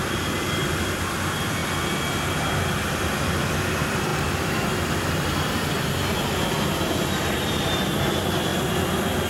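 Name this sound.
jet engine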